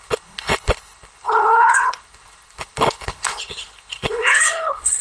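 Domestic cat meowing twice, two drawn-out meows about two and a half seconds apart, the second rising and then falling in pitch. A single sharp tap falls between them.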